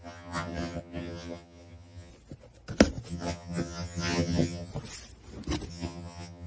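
Cardboard box rustling and knocking as a hand works at its flaps with a cat inside, with a sharp knock about three seconds in and a busier stretch of rustling shortly after.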